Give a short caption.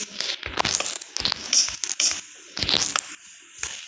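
Irregular knocks and crunching, scraping sounds.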